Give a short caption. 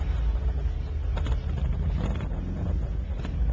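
Loud, boomy low rumble of a crowded indoor show hall, with a few short knocks through it.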